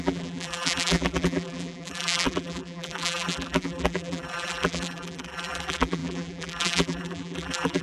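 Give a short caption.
Fireworks display: shells launching and bursting.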